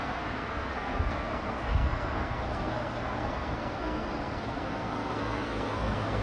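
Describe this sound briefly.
Steady hum of city street traffic, cars and engines passing on a multi-lane avenue.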